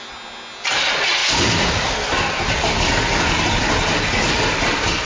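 1976 Corvette's small-block V8 catching and starting about half a second in, then running loud through its side pipes, easing off near the end. The engine is started cold with a choke that doesn't work, and it has a bad knock.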